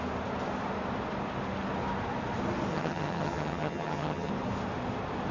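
City street traffic noise, with a vehicle engine running steadily close by. A couple of faint clicks stand out, and the sound begins to fade out at the very end.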